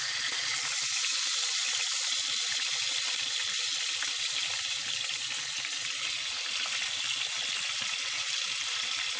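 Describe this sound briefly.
Whole tilapia frying in hot oil in a shallow pan: a loud, steady sizzle.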